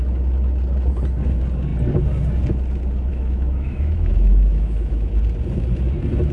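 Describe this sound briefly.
Car cabin noise in the rain: a steady low engine and road drone that shifts as the car moves off and drives on, with tyres on wet pavement.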